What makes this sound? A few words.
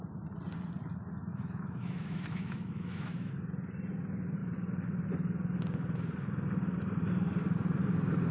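motorcycle engine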